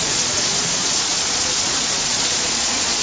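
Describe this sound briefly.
Torrential rain pouring down: a loud, steady hiss of heavy rain hitting the paved parking lot.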